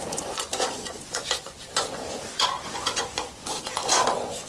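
Scattered light metallic clicks and taps of an Allen key and small bolts as the timing covers on a Yamaha Virago 535's rear cylinder are undone, with soft rubbing between. The sharpest clicks come about two and a half and four seconds in.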